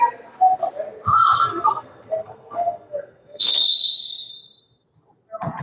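A single short, shrill blast of a referee's whistle about three and a half seconds in, ringing in the gym as it fades. Players are set in formation, so it is the whistle that authorizes the serve.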